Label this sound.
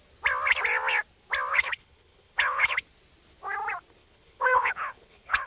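quail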